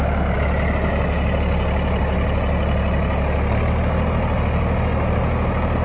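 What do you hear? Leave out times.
Mahindra 275 DI tractor's three-cylinder diesel engine running steadily under load while driving a rotavator through the soil.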